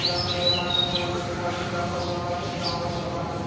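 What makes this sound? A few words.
bird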